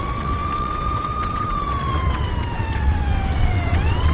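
Fire engine siren wailing: the pitch holds high, sinks slowly, then climbs again about four seconds in, over a steady low rumble.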